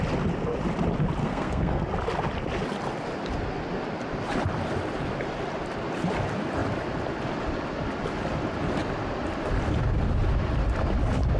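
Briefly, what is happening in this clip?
River water rushing and splashing around the bow of an inflatable kayak, with scattered small splashes.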